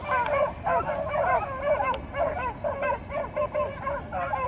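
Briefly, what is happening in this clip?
A pack of rabbit hounds baying in chorus at a distance, giving tongue while running a rabbit's track through brush.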